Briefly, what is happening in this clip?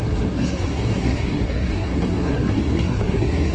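Covered hopper cars of a freight train rolling past close by: a steady heavy rumble of steel wheels on rail.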